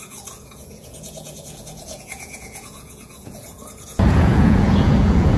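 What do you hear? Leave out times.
Teeth being brushed with a toothbrush: quick, scratchy scrubbing strokes.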